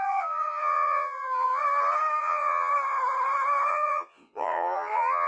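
Husky howling: one long, wavering howl, a short break just after three and a half seconds in, then a second howl that rises in pitch.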